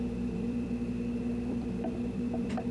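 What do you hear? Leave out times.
Small clicks and taps of the DiamondBack bullet orientation sensor being pushed and nudged by hand on the reloading press while it is aligned.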